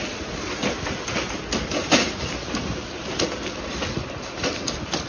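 Loaded supermarket shopping trolley rolling across a car park, its wheels and wire basket rattling with a steady clatter of irregular clicks.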